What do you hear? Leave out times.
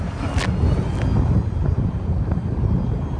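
Jet ski running at speed over choppy water, with heavy wind rumble on the microphone.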